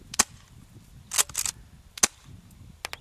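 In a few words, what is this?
airsoft shotgun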